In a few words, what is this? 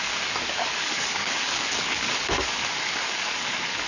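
forest ambience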